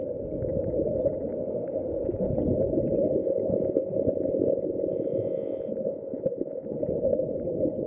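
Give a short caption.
Muffled underwater rush as heard through a camera in a waterproof housing.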